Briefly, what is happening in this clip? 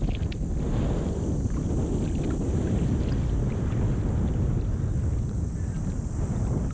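Strong wind buffeting the camera microphone as a loud, steady rumble, with water swishing around the legs of someone wading in a shallow creek.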